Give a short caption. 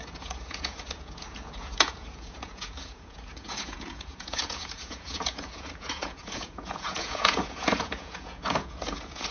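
Paper and cardstock being handled: rustling, flaps folding open and small pop-up cards being pulled out, with scattered sharp clicks and snaps.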